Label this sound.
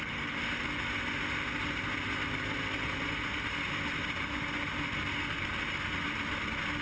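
motorcycle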